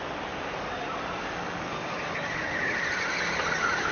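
Sodi RT8 rental kart engines running around the track over a steady rush of noise, with one kart's high engine note coming up and growing louder a little over halfway in as it passes close.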